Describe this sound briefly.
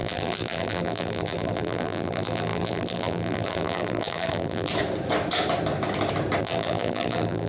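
Foil-laminated packet crinkling and crackling in irregular clicks as it is squeezed and shaken to empty gulab jamun mix powder into a plastic bowl.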